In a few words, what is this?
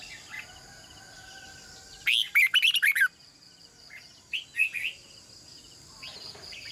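bulbul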